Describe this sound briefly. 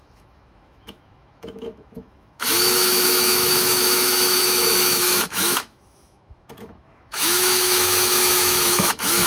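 Cordless drill boring through a brake lining block clamped to a steel brake band, marking the rivet holes.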